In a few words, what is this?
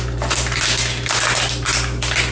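packet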